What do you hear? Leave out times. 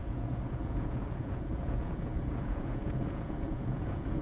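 Steady, loud wind noise on the microphone of a bicycle-mounted camera during a fast downhill ride.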